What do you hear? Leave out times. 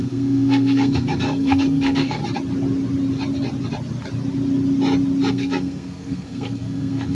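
Red Sharpie marker scratching on paper in runs of quick short strokes with pauses between, as small areas of a pattern are coloured in. A steady low hum runs underneath.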